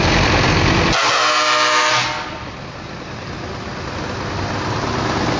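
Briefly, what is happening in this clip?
Heavy diesel trucks driving slowly past one after another, engines running steadily.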